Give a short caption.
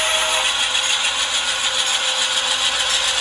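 Pair of HO scale CSX AC4400CW model diesel locomotives running along the track: a steady mechanical whir and clatter from their motors, gears and wheels on the rails.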